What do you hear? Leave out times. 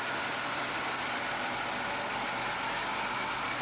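International MaxxForce 7 V8 turbodiesel engine idling steadily.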